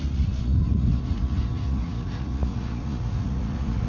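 A steady low engine drone with a faint higher whine over it.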